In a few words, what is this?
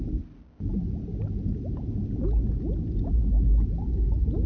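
water bubbling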